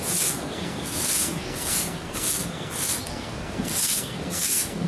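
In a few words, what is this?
footsteps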